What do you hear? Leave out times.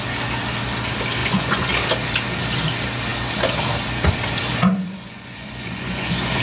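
Countertop blender running on a jar packed with frozen watermelon cubes.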